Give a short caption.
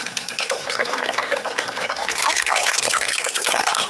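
Hands mixing chicken pieces with a wet spice paste in a bowl.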